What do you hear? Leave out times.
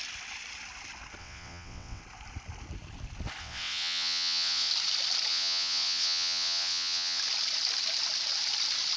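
Water rushing through a vortex tube, a steady high hiss of flowing water.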